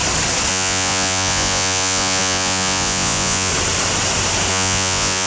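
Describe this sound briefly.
Water pouring in a thin sheet over a stone wall and splashing into a foaming channel below.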